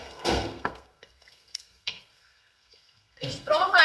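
Spoon stirring thick curry in a stainless steel pressure-cooker pot, scraping for about a second, then a few light clicks and one sharp clink of the spoon against the pot about one and a half seconds in.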